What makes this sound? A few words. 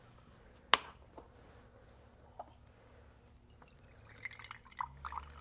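liquid pouring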